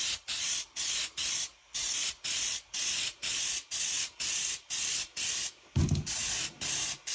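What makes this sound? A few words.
spray can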